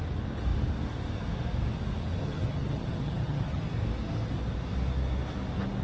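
Steady street traffic noise: a continuous hum of passing vehicles with a low engine rumble.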